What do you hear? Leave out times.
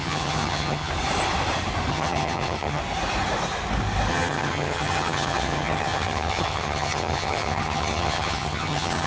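Container freight train's wagons rolling past close by, wheels clattering rhythmically over rail joints in a steady rumble.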